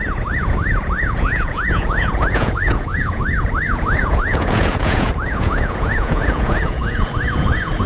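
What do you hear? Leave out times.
Brazilian police motorcycle siren in a fast warble.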